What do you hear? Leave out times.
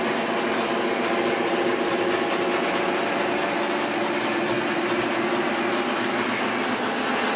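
O-scale model train locomotives running on track: a steady whir of motors and gears with their pitch drifting slightly, over the rolling and clicking of wheels on the rails.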